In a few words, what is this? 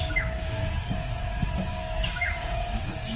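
bird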